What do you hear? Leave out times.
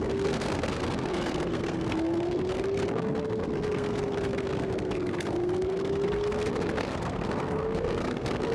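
Honda Civic Si engine running under load, its pitch rising and falling with throttle and gear changes.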